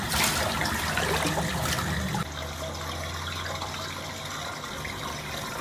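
Water trickling steadily in a hot pool, spilling over the tiled edge into the slatted overflow gutter, over a steady low hum.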